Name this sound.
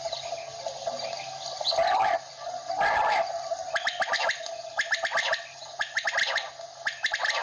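quail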